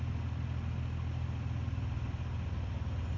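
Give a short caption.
Diesel engines of heavy earthmoving equipment, a padfoot soil compactor roller and a water truck, running with a steady low hum.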